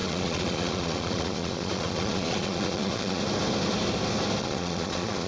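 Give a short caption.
De Havilland Beaver floatplane's engine and propeller droning steadily in cruise flight, heard from inside the cabin.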